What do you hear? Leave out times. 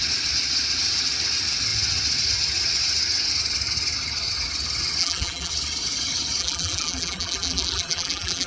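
Backhoe loader engine sound running steadily, played back through a small speaker, so it comes out thin and hissy with little low end.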